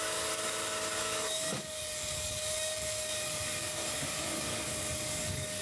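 A machine running steadily with a constant whine, broken by a sharp click about one and a half seconds in, after which the drone goes on lower and rougher.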